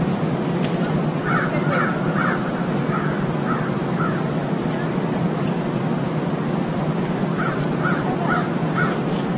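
A bird calling outdoors in two bouts of short, quickly repeated calls, one about a second in and another near the end, over a steady low background hiss.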